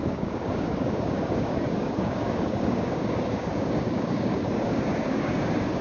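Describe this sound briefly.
Rough ocean surf breaking and washing up a sandy beach: a steady rush of white water, with wind rumbling on the microphone.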